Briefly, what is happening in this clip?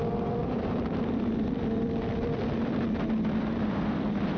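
BMW S1000RR inline-four sportbike engine running through an Akrapovic full exhaust system, under way inside a road tunnel.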